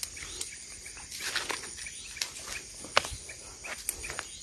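Footsteps crunching through dry brush and twigs on a steep bank, with scattered snaps and rustles, the sharpest snap about three seconds in. Insects trill steadily in the background.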